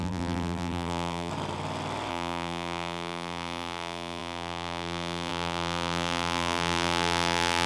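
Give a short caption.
Super modified two-wheel-drive pulling truck's engine at full throttle under load.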